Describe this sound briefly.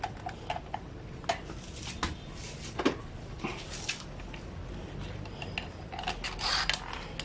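Gloved hands fiddling with small metal bike parts: scattered light clicks and taps.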